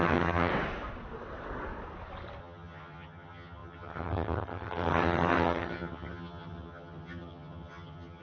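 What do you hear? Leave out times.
Small waves breaking and washing up the beach.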